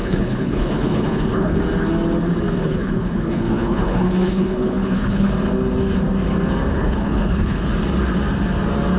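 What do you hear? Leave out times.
Race car engine heard from inside its cockpit, running loud, with the revs rising and falling gently and repeatedly as the car laps.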